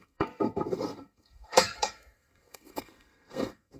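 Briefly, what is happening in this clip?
Kitchenware being handled.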